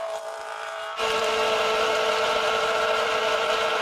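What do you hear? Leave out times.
Electric jointer running and planing a pine 2x4.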